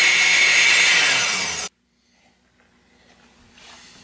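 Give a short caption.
Countertop blender motor running at full speed, churning a thick ice-cream milkshake with a steady high whine.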